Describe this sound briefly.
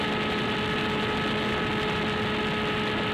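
Electric pusher motor and propeller of an AXN Floater Jet RC foam plane, heard from its own onboard camera: a steady, loud drone in flight, its pitch shifting slightly a couple of times, over a rushing haze of air noise.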